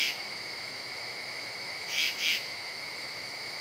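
Insects chirring: a faint, steady high-pitched drone, with two louder swells of buzzing, one right at the start and one about two seconds in.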